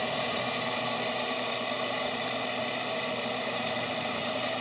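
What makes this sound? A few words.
chicken plucker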